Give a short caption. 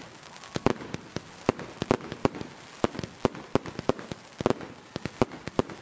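Professional aerial fireworks firing in quick succession.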